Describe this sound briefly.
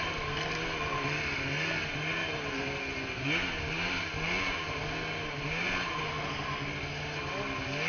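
Polaris Switchback Assault snowmobile's two-stroke engine, breathing through a Bikeman Velocity Trail Can aftermarket exhaust, rising and falling in pitch as the throttle is worked on the trail.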